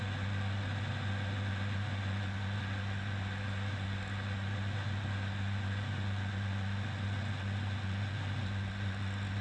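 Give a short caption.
Steady cabin drone in the cockpit of an ATR 72-600 turboprop in flight: a strong low propeller hum under an even rush of airflow noise.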